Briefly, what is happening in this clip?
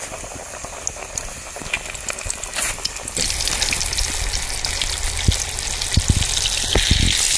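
Flour-coated chicken pieces deep-frying in hot oil in a large kadai.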